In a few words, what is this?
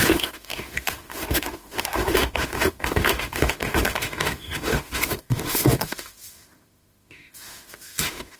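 packing paper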